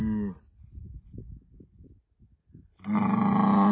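Angus bull bellowing: a deep call that ends about half a second in, then a second, louder bellow that starts near the end.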